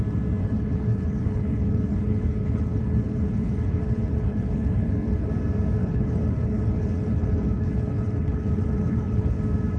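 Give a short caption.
Airbus A350 cabin noise in flight: a steady low roar of engines and airflow with several faint steady whining tones.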